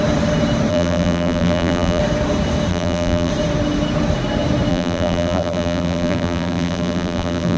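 Heavy-lift ship's crane machinery running: a steady low drone with a constant mid-pitched whine over it.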